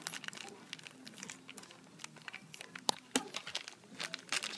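Thin clear plastic bag crinkling and rustling as it is cut open with scissors and handled, with one sharper click about three seconds in.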